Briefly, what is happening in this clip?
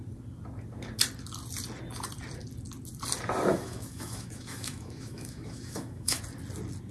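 Close-miked chewing and biting of breaded fish sticks, with soft crunches.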